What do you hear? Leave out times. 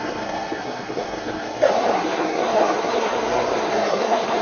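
Muddy floodwater pouring down a slope and rushing across a road.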